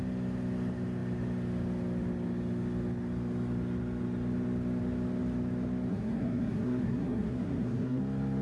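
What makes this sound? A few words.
outboard motor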